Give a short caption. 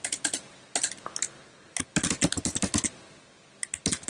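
Computer keyboard keys being typed in short quick bursts with brief pauses between them.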